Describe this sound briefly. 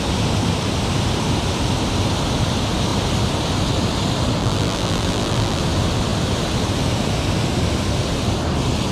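Water pouring over a dam spillway and crashing into the pool below: a steady, even rush of falling water.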